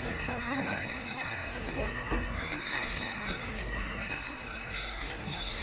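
ICF passenger coaches rolling past on the rails: a steady wheel-on-rail rumble with a high, wavering wheel squeal held throughout, and a few faint clacks over rail joints about a second and two seconds in.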